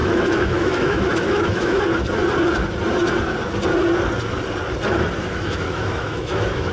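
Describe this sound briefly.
Wheels of a summer toboggan sled rolling down a stainless-steel trough.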